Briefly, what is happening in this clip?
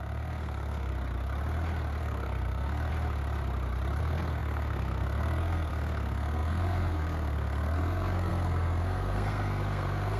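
Diesel tractor engines of a Swaraj 744 XT and a Kubota running under heavy load as the two tractors pull against each other in a tug-of-war.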